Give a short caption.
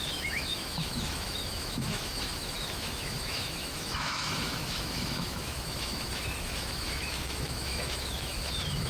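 Bush ambience: a steady high-pitched insect drone with frequent short chirps of birds calling.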